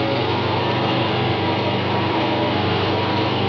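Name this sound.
machine hum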